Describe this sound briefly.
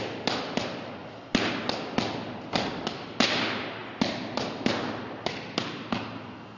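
Boxing gloves striking focus mitts in quick runs of punches, each hit a sharp pop with a short echo after it.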